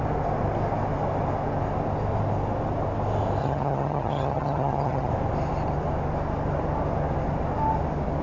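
A steady, low engine hum that holds an even level throughout.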